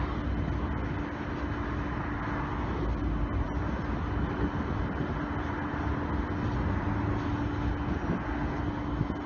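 Steady engine drone with a constant low hum.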